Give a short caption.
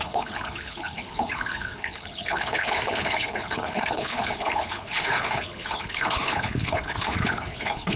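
Cow-stomach liquid (niubie juice) pouring and trickling through a fine-mesh strainer into a container, with uneven splashes.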